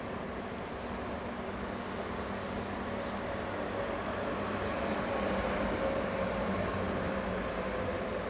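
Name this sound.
diesel locomotive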